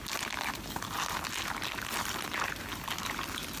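Plastic zip-top bag crinkling irregularly as hands squeeze and knead a flour, salt and water paste inside it.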